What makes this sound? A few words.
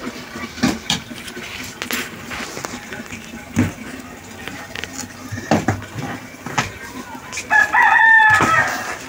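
rooster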